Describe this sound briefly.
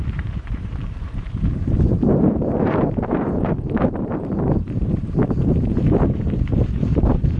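Wind buffeting the microphone of a camera riding on a moving mountain bike, a loud low rumble throughout, with frequent knocks and rattles as the bike jolts over a rough dirt track.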